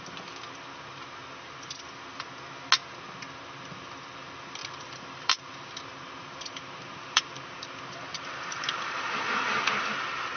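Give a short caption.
Hands working foam board and tape: scattered light clicks and taps.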